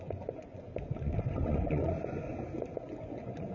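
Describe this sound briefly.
Underwater sound picked up by a diving camera: a muffled, continuous wash and gurgle of water, with scattered sharp clicks throughout.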